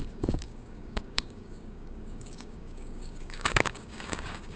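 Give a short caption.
Hands crushing and crumbling reformed gym chalk over a tub of chalk powder: a steady dry crunching and crackling.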